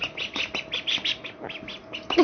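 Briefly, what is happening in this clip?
Two-week-old ducklings peeping rapidly.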